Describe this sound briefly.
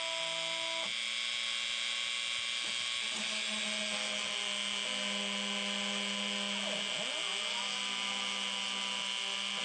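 A Dremel rotary tool runs at a steady high whine as its bit engraves into a wooden board.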